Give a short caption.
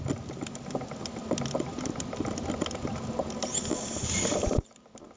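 A scuba diver's regulator breathing, heard underwater: surges of exhaled bubbles rumble low, alternating with a hissing inhale, with scattered small clicks throughout.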